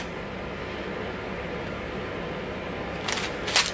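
Plastic zip-lock bags of rhinestones handled over a steady background hum: a single click just after the start, then a short rustle and crinkle of the plastic near the end.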